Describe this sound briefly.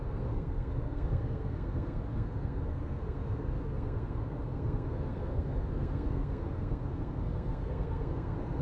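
Car being driven at a steady pace: an even, low rumble of engine and tyre noise on the road.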